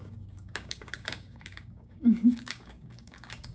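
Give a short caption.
Small crisp biscuits crunching as they are chewed, with the plastic snack packet crinkling in the hands: a scatter of short, sharp crackles.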